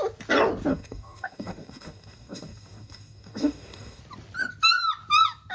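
Three-week-old Labrador puppies yipping and whimpering as they play: a harsher, noisier cry about half a second in, then three loud high yips close together near the end, each falling in pitch.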